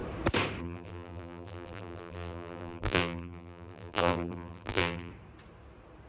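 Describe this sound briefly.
Rifle shots at an indoor range: about six sharp reports, unevenly spaced.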